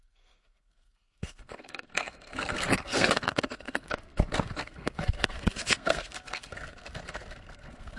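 Camera microphone being handled and rubbed against a fabric bag as it is pushed inside: loud close scraping and rustling with many sharp knocks, starting suddenly about a second in.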